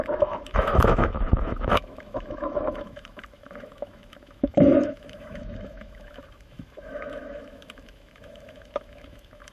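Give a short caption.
Underwater sound recorded by a camera submerged with a swimming diver.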